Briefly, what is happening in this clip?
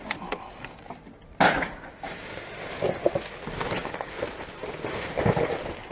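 Plastic bin bags, wrappers and paper rubbish rustling and crinkling as gloved hands rummage through them, with irregular sharp crackles and knocks.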